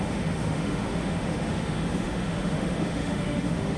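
Steady low rumbling drone of a large indoor arena's background noise, even throughout, with no distinct hoofbeats standing out.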